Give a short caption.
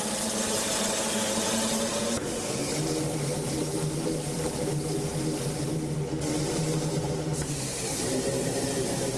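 LPG-fired pyrophone (flame organ) pipes sounding a series of long, held low notes with strong overtones over a rushing hiss of burning gas, each note bending in pitch as it starts and stops.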